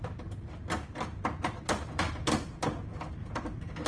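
Plastic side cover of an HP LaserJet Pro 400 printer being worked loose by hand: about a dozen sharp, irregular plastic clicks and snaps, loudest just past the middle.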